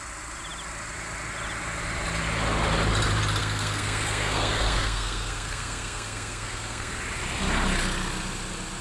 東龍街, Daxi Dist., Taoyuan City - Insects sound
Insects, traffic sound, Binaural recordings, Sony PCM D100+ Soundman OKM II
19 September 2017, 20:30